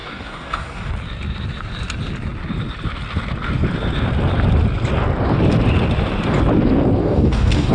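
Wind buffeting the rider's camera microphone and mountain-bike tyres rumbling over a dry dirt trail, getting louder as the bike picks up speed, with scattered sharp clicks and rattles from the bike.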